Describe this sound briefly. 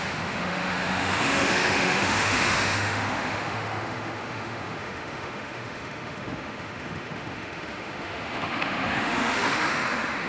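Road traffic on a highway, vehicles driving past one after another. Each pass swells and fades.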